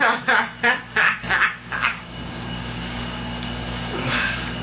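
A man's loud, squawking vocal outburst: a quick series of about six short, choppy yells in the first two seconds. After that a steady low hum, with one short soft burst a little after four seconds.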